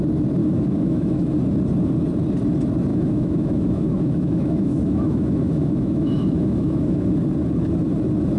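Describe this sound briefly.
Steady, loud cabin noise of a Boeing 737-700 in flight, heard from a window seat over the wing. It is the even rumble of its CFM56 engines and the rushing air, with no change in pitch or level.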